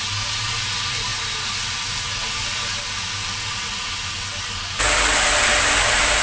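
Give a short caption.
Diced vegetables frying in hot ghee in a kadai.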